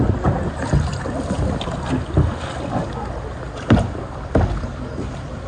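Plastic sit-on-top kayaks drifting on a river, with water moving around the hulls. Scattered sharp knocks on the kayak come through it, the loudest about four seconds in.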